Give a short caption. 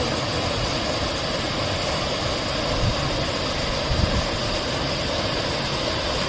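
Waterfall rushing, a steady even roar of falling water.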